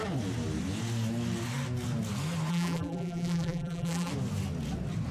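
Engines of several mid-size and compact demolition derby cars revving hard and easing off again and again, their pitch rising and falling in overlapping sweeps.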